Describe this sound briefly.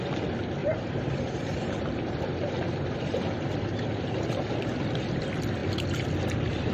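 River water rushing and lapping close to the microphone, with small splashes and a steady low hum underneath.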